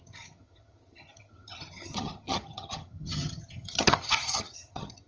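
A small die-cast toy car and its cardboard box being handled on a hard tabletop: light clicks and taps, then a run of louder knocks with a dull thump about three seconds in.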